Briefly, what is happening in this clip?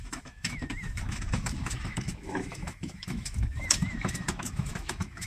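Low, uneven rumble with many irregular clicks and knocks.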